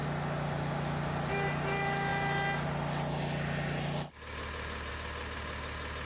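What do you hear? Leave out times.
Steady engine idling hum.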